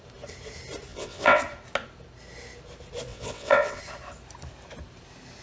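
Chef's knife slicing through watermelon and knocking on a wooden cutting board. Two sharp chops come about a second and a half and three and a half seconds in, with a smaller knock and faint taps between them.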